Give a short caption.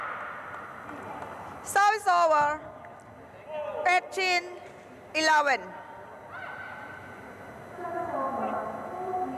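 Badminton doubles play: short sharp racket hits on the shuttlecock scattered through.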